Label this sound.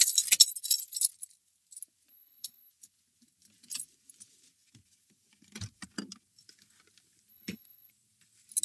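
car keys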